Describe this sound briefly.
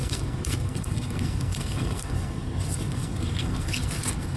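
Stack of foil basketball trading cards being shuffled and flipped through by hand: irregular light flicks, clicks and rustles of card edges sliding against each other.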